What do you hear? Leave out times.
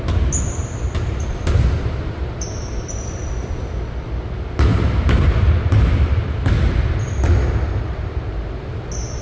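A basketball bouncing irregularly on a hardwood court and striking the hoop, echoing in a large gym, with sneakers squeaking in short high chirps now and then.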